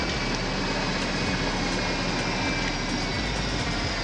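Steady loud rushing noise of a golf cart on the move in the rain, with wind on the microphone.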